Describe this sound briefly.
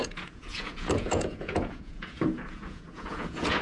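Adjustable wrench clinking and scraping on a brass air-line fitting as it is tightened onto an air-suspension strut clamped in a bench vise: irregular metal clicks and knocks.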